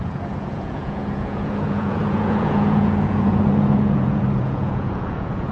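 A motor vehicle driving past, its engine and tyre noise rising to a peak about halfway through and then fading away.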